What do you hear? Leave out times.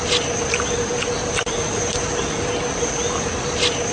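Forest ambience.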